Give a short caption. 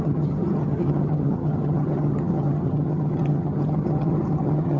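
Steady low rushing cabin noise of a jet airliner in flight, engine and airflow noise heard from inside the cabin.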